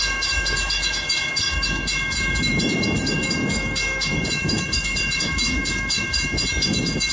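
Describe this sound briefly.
A WCH mechanical crossing bell rings in rapid, steady strokes throughout.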